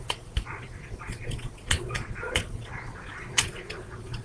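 Plastic parts of a Transformers Ironhide action figure clicking and knocking as they are twisted and folded by hand during transformation: scattered sharp clicks at irregular intervals, a few louder than the rest.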